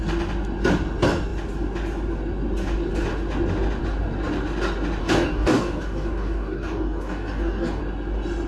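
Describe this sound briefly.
Passenger train running with a steady rumble.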